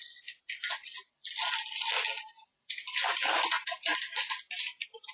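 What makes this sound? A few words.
card wrapper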